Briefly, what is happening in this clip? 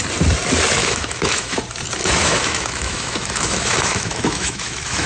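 Cardboard box and plastic wrapping rustling and crinkling as a capuchin monkey rummages in an opened shipping box and pulls at a plastic-wrapped toy.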